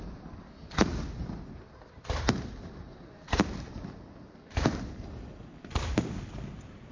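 Aerial firework shells bursting overhead: about seven sharp bangs at a fairly even pace, roughly one every second and a quarter, each trailing off in an echo.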